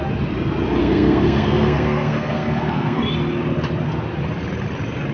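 Roadside traffic: vehicle engines running steadily, with a motorbike passing close by midway. A single brief click about three and a half seconds in.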